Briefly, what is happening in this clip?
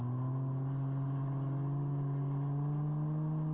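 Ski-Doo 900 turbo snowmobile's three-cylinder four-stroke engine, heard from the rider's seat, pulling along a trail as the throttle is worked: the engine note climbs and falls several times, with a long climb that drops off sharply late on. Steady rush of wind and track noise underneath.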